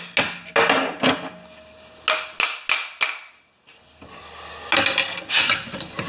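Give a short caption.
Scattered metal clinks, knocks and rubbing as a steel lawn-mower thatcher blade and its coil-spring tines are handled and adjusted on a steel workbench.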